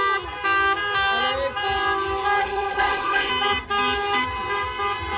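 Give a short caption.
Car horns of a slow-moving convoy honking, several at different pitches overlapping in long sustained blasts.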